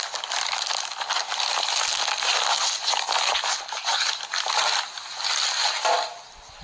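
Plastic wrapping and fabric rustling and crinkling close to the microphone, a dense run of crackles that comes and goes in waves.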